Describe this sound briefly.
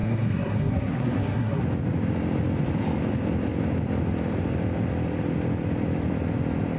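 Motor scooter's engine running steadily at cruising speed under the rider, with wind and road noise.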